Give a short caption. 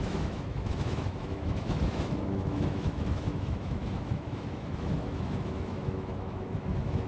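Wind buffeting the microphone with a steady low rumble while riding an electric bike along at speed.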